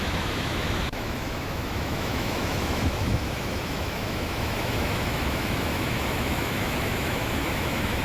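Floodwater rushing steadily in a swollen river in full spate.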